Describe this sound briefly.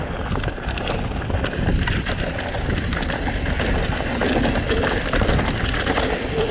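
Mountain bike descending a rough trail at speed: tyres crunching over dirt and rock, with the bike clattering and knocking over bumps throughout.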